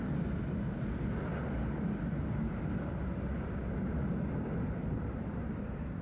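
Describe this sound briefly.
Twin jet engines of a Boeing 777 at takeoff thrust, climbing out overhead: a steady, loud low rumble.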